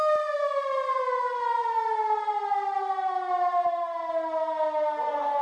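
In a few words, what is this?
siren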